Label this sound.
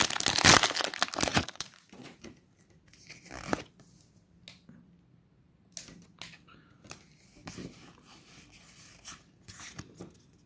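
booster pack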